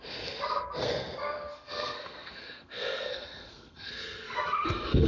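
A person breathing hard close to the microphone, about one breath a second, then a loud low thump about four and a half seconds in.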